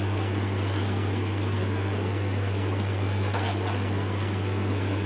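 Steady low hum under a faint even hiss, with a soft scrape about three and a half seconds in as a silicone spatula lifts chicken drumsticks out of thick gravy in a frying pan.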